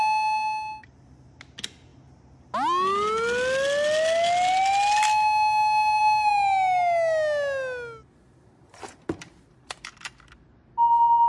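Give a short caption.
Toy ambulance sirens.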